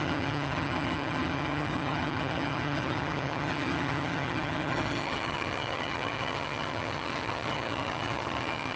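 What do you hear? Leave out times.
Industrial noise of a shipyard building hall.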